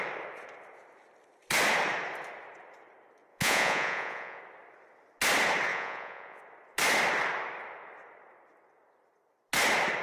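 AR-15 rifle fired one shot at a time, six shots spaced roughly one and a half to two and a half seconds apart. Each sharp crack rings out in a long echo that fades before the next.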